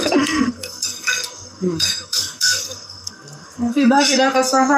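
Metal spoons clinking and scraping against a ceramic bowl and a glass plate as food is served onto rice, a handful of sharp, separate clinks.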